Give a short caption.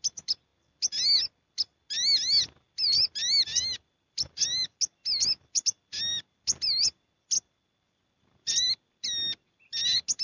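Olive-backed sunbirds calling as a busy group: a dense run of short, high, sharp chirps, each arching up and down in pitch.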